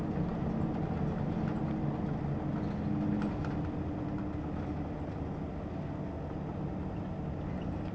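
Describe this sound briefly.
Scania L94UB city bus's diesel engine and ZF automatic transmission running steadily, heard from inside the cabin. The engine's pitch rises and falls a little as the bus pulls along at low speed.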